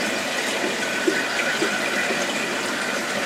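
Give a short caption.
Aquarium air-lift box filters bubbling steadily, streams of air bubbles breaking at the water surface.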